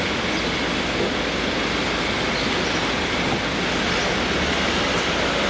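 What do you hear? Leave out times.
Steady city traffic noise, an even rumble with no single vehicle standing out.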